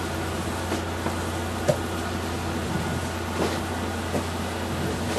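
An electric fan running with a steady hum, with three light knocks as a mop is worked across the floor.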